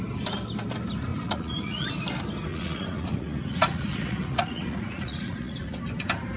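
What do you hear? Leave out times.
Birds chirping repeatedly over a steady low background hum, with a handful of sharp, irregular metal clicks from a hand tool tightening the bottom fixing of a tripod antenna mount's steel base plate.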